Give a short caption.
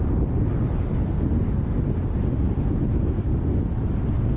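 Wind buffeting the microphone of a camera moving along a busy road, with motorbike and car traffic noise beneath: a steady, unbroken low rush.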